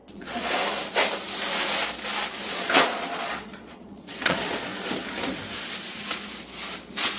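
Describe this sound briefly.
Plastic egg cartons and food containers being handled, opened and set down on a table and fridge shelves: a string of separate clicks and clacks.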